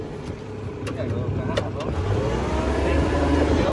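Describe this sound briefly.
Kubota RTV 900 utility vehicle's three-cylinder diesel engine running under load as it is driven over rough ground, heard from the driver's seat.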